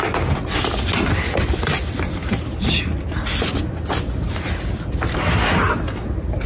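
Paper envelope and card being handled: soft rustling with scattered small clicks, then a couple of short rasping slides of paper.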